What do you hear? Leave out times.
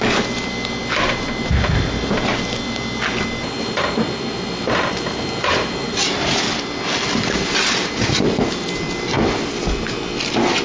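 Irregular knocks and clatters of hands and tools working at a bakery bench, some of them wooden, over a faint steady hum.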